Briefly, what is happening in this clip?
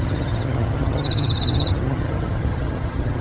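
Low, distant rumble of a jet airliner's engines, slowly fading as it rolls away down the runway.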